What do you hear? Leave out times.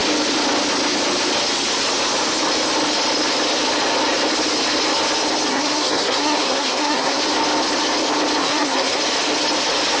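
Small air-cooled petrol engine of a long-tail mud boat motor running steadily on a workshop stand, loud and even.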